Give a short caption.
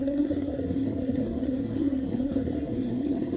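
Moto Guzzi V7 motorcycle engine running on the move.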